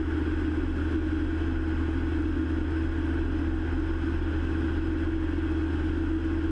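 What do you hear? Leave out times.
Small propeller aircraft's engine and propeller droning steadily in level cruise flight, with no change in power.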